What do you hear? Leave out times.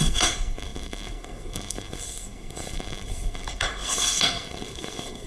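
Carbon fibre tripod legs being worked by hand: leg sections sliding and their locks turned, with scraping and a few sharp clicks.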